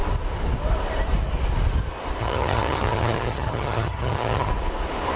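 Class 66 diesel-electric freight locomotive, its EMD two-stroke V12 engine running with a steady low rumble as it approaches hauling empty cement tank wagons. Wind buffets the microphone.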